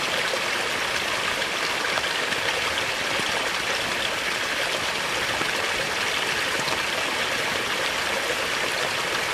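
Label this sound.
water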